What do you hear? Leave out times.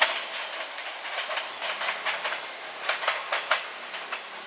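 Izukyu 2100 series Resort 21 electric train moving off and away.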